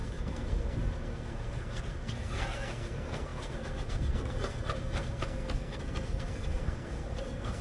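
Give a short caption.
Rustling and crinkling of a disposable protective coverall as it is pulled on and fastened, with wind rumbling on the microphone.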